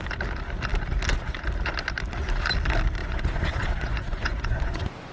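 Bicycle rattling and clicking as it rides over a rough track, with a low rumble underneath; it cuts off abruptly shortly before the end.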